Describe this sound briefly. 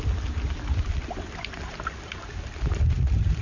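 Shallow water sloshing and trickling, with irregular dull low thumps and a few small clicks, as hands grope through water and mud for fish.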